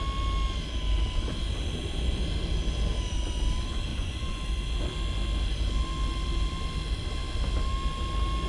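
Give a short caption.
Fishing boat's engine running, a steady low drone.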